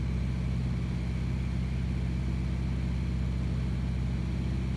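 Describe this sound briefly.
Steady drone of a high-wing propeller plane's engine in level flight, heard from inside the cabin: a loud, unchanging low hum made of several steady pitches.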